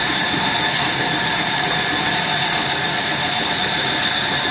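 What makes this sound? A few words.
band saw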